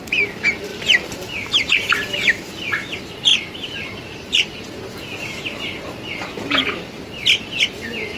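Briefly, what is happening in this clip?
Young Sussex chickens peeping.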